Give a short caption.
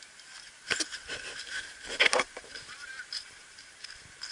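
Geese honking a few times.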